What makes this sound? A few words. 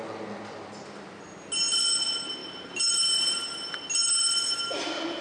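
bell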